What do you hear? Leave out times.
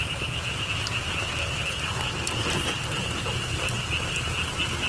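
A steady chorus of frogs: a continuous, finely pulsing high trill over a low hum, broken by a few sharp clicks.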